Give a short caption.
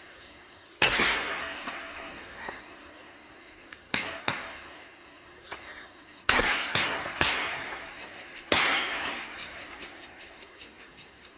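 Aerial firework shells bursting.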